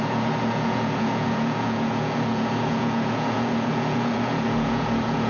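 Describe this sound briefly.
Boat engine running steadily at a constant pitch, a loud even hum with no change in speed.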